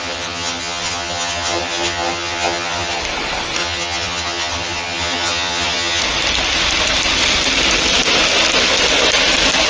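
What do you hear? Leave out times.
N gauge model locomotive and wagons running along the track: a fine, rain-like rattle of many small clicks from wheels on the rails.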